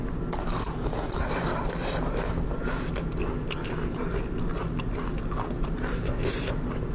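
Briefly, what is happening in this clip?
Close-up chewing and biting of chewy, spicy beef-skin strips, with many sharp, irregular crunchy clicks throughout.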